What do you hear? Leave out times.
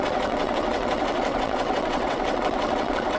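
Bernina sewing machine running a straight seam at a steady speed, its needle strokes coming fast and even.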